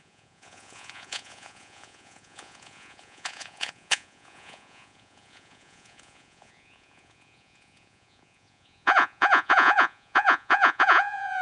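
Barred-owl 'who-cooks-for-you, who-cooks-for-you-all' hoot, loud and close, as blown on a hunter's owl locator call to make roosted turkeys gobble: about eight short hoots ending in one long falling note. Before it, faint rustling steps in dry leaves with a few clicks.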